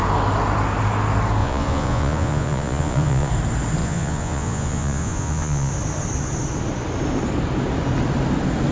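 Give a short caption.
Road traffic going by.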